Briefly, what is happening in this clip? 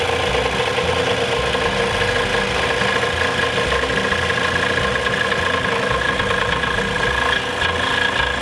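WEN scroll saw running steadily, its reciprocating blade cutting an arc through a wooden CO2 car blank.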